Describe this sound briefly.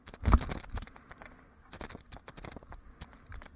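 Mountain bike rolling over a hard-packed dirt jump track: tyre noise with a dense rattle and clicking from the bike.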